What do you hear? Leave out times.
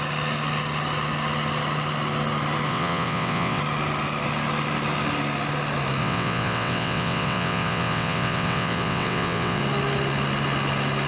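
Zoom Boom 10056 telehandler's diesel engine running steadily under load, with a high hydraulic whine as the boom raises and extends.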